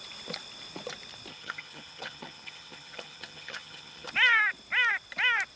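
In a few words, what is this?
animal call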